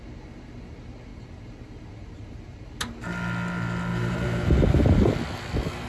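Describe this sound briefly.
York Stellar central air conditioner condensing unit starting up.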